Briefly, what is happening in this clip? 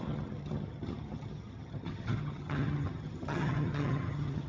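A basketball bouncing on a hardwood gym floor, with irregular sharp bounces and short high squeaks of sneakers as players run, echoing in a large gym.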